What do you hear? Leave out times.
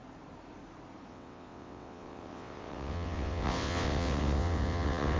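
1991 Rover 216 SLi automatic saloon approaching and driving past.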